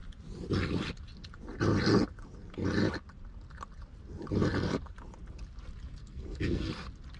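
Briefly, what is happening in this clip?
Raccoons chewing and crunching food right at the microphone.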